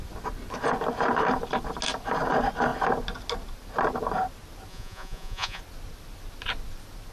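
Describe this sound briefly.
Plastic LEGO bricks being handled and pressed together: irregular sharp clicks and short clattering rattles.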